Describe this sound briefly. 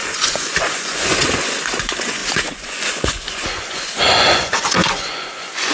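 A person breathing hard and sighing after a crash, in uneven gusts, with footsteps on loose gravel.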